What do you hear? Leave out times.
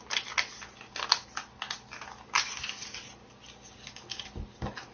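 Foil-backed origami paper crinkling and crackling in the hands as it is folded and creased.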